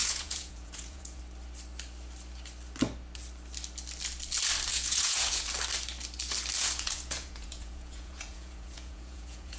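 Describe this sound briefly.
Foil wrappers of 2015 Contenders football card packs being torn open and crinkled by hand, in bursts of crackling.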